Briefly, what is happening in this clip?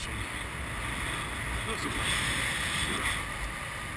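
Wind rushing over the microphone of a camera on a tandem paraglider in flight, a steady low rumbling noise that swells and eases slowly.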